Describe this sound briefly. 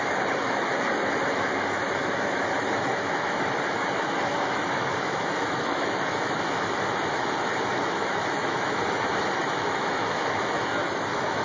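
Steady rushing noise of idling tow trucks.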